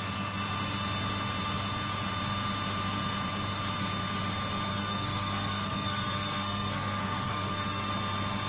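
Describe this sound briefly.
Electric blower motor running with a steady drone and whine, fanning air onto a charcoal grill.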